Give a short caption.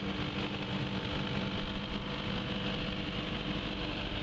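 Kubota KX080-3 excavator's diesel engine running steadily at idle.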